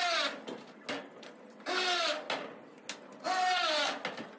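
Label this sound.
drill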